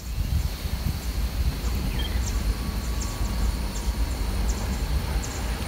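Rural summer ambience: insects droning steadily at a high pitch over a low rumble, with a few short faint bird chirps. A distant train is approaching, and the rumble swells slightly near the end.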